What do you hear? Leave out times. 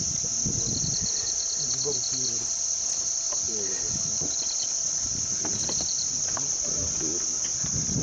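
Insect chorus of crickets or cicadas.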